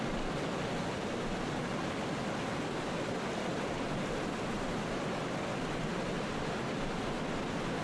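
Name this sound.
stream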